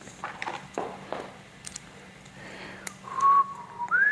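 A few light clicks and knocks from a plastic cover and screws being handled, then a person whistling: one held note, then a note that slides up and holds higher.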